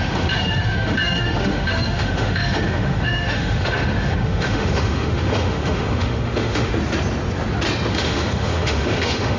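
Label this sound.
freight train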